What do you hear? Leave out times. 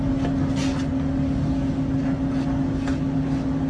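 A steady low mechanical hum with one held tone, like a fan running, with a few faint soft ticks scattered through it.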